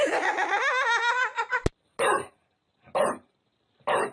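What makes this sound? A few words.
laughter, dog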